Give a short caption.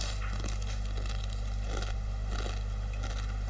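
Crinkling of a plastic instant-noodle packet and crunching of dry instant noodles being eaten, heard as scattered sharp crackles over a steady low hum.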